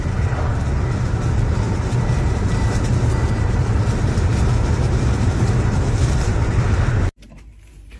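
Road and wind noise of a moving car, heard inside the cabin with a window rolled down: a steady low rushing. It cuts off suddenly about seven seconds in, leaving a much quieter stretch with a few faint clicks.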